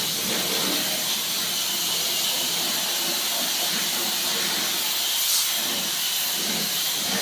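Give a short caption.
Pressure washer running and spraying a jet of water onto a window air conditioner's coils and chassis: a steady hiss of spray over the pump's hum. The spray cuts out briefly a few times.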